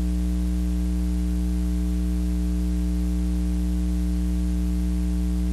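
Steady electrical mains hum, a low buzz with a few higher overtones, over a faint hiss; nothing else sounds.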